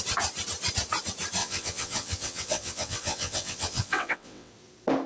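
A rubber balloon rubbed quickly back and forth against cloth, scrubbing strokes that charge it with static electricity, stopping about four seconds in. A short thump follows near the end.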